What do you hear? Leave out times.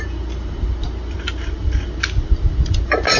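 Irregular metallic clinks and taps of lug nuts and hand tools being handled at a travel trailer's wheel hub.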